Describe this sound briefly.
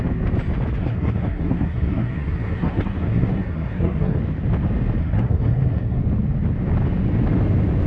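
Off-road dune vehicle on paddle sand tires running hard across loose sand, engine under load, with heavy wind buffeting on the microphone.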